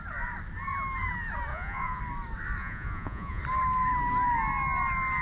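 Several birds calling at once, a tangle of overlapping whistled notes that glide up and down, over a low steady rumble.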